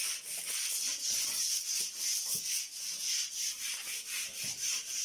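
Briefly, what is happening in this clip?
Rhythmic scraping and rubbing of a spoon stirring and beating a thick mass of cooked beans in a large pot, with a hiss under the strokes.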